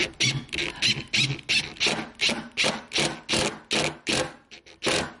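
DeWalt Atomic cordless impact driver, set to its second speed, driving a screw into a particleboard panel in short bursts about three times a second, stopping about five seconds in once the screw sits flush.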